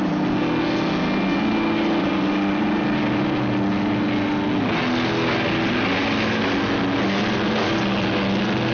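Live grunge band playing a heavy, distorted section: sustained low guitar and bass notes that drop to a lower chord about halfway through.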